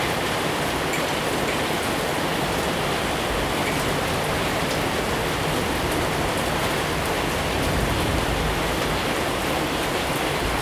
Beitou - Thunderstorm
Thunderstorm
H2n MS+XY 4ch
Taipei City, Taiwan, 19 August 2014